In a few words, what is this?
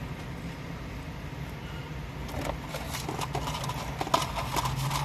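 humming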